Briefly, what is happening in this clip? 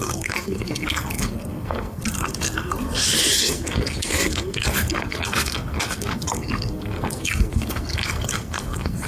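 Close-miked chewing and crunching of spicy pork cartilage (odolppyeo), a run of irregular wet crunches and clicks.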